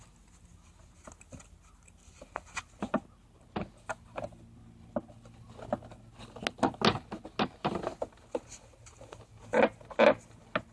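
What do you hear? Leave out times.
Handling noise from gloved hands pressing and clamping a heat-softened PVC pipe on a wooden table: irregular clicks, taps and scrapes, a few louder knocks among them.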